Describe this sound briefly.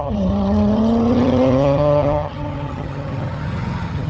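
Tuned cars accelerating hard in turn.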